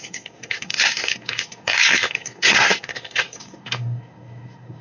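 A Panini Rookie Anthology hockey card pack being torn open and its shiny wrapper crinkled by hand. The crackly rustling comes in irregular bursts, loudest in the middle, and stops about four seconds in.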